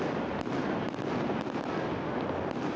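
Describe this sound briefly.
Aerial fireworks bursting in quick succession.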